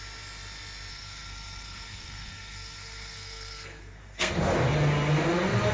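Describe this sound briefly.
Steady hum and whine of running machinery.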